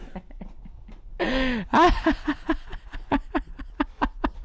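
A man laughing into a handheld microphone: one drawn-out pitched cry about one and a half seconds in, followed by a quick run of short laughing pulses that fade toward the end.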